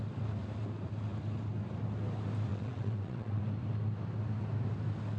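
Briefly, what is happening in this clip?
A river taxi boat's engine running with a steady low drone, under the rush of water along the hull and wind on the microphone.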